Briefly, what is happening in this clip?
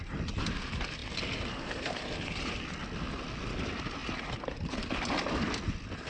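Downhill mountain bike rolling fast over a dirt trail, with wind rumbling on the camera's microphone. Frequent clicks, knocks and rattles come from the bike over bumps and roots.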